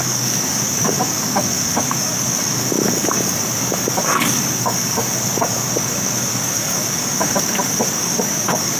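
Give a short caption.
A flock of chickens clucking faintly.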